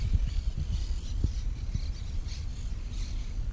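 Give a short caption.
Wind buffeting the microphone, a heavy fluttering rumble, with birds chirping faintly in the background.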